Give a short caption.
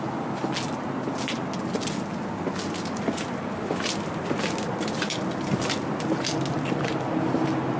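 Footsteps of a person walking on a concrete path: a series of light, irregular clicks over a steady background hiss.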